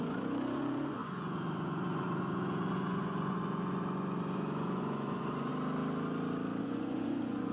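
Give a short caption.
American V8 muscle car doing a burnout: the engine is held at high revs with the rear tyres spinning.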